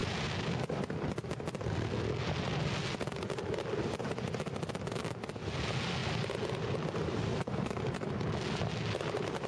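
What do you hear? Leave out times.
Aerial fireworks shells bursting in rapid succession, a dense, continuous run of bangs and crackles with no real pause.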